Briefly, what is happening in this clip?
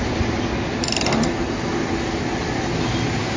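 Socket ratchet wrench being worked in short strokes on a bolt of a cap sealing machine.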